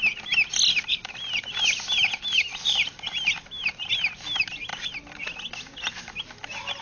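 A flock of young domestic chicken chicks peeping steadily: many short, high, down-curving peeps that overlap, several a second.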